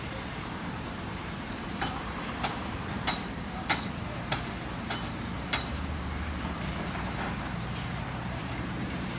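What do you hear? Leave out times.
Diesel engine of a Hyundai crawler excavator running steadily.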